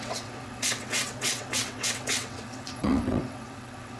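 Six short rubbing strokes, about three a second, as makeup is worked on with a brush or sponge, then a single sharp knock near the end, the loudest sound.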